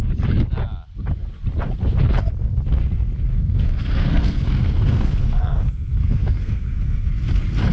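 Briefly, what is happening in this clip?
Strong wind buffeting the camera microphone: a loud, gusty low rumble that swells and drops.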